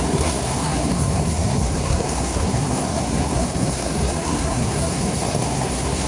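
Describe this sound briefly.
Tractor-powered maize thresher (sheller) running steadily under load: the tractor engine and the machine's drum run loud, and shelled corn streams from the delivery chute.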